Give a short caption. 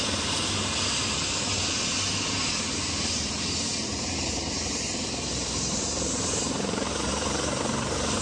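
Airbus EC135 air-ambulance helicopter running on the ground, its twin turbine engines whining steadily under the beat of the turning main rotor.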